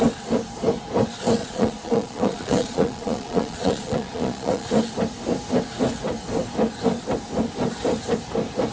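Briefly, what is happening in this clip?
Narrow-gauge Double Fairlie steam locomotive pulling away from a standstill, with a hiss of escaping steam throughout.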